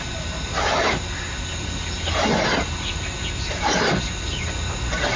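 Shovel blade scraping across a concrete floor while dry cement and sand are turned and mixed, with four gritty scrapes about a second and a half apart.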